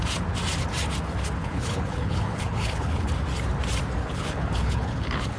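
Gloved hands wiping a metal oil filter housing with a paper towel, irregular rustling and rubbing strokes as the housing is cleaned before it is refitted. A low steady hum runs underneath.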